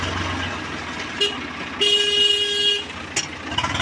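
Mahindra tractor's diesel engine running, with a short horn toot and then a steady horn honk lasting about a second.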